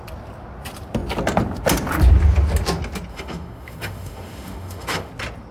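Metal service-body compartment doors and their latches being worked: sharp latch clicks and rattles, with one heavy thump of a door shutting about two seconds in.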